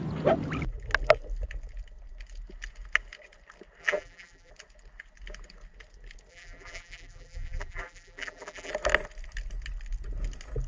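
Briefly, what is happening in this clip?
River water sloshing and splashing around a person wading with a shrimp scoop net.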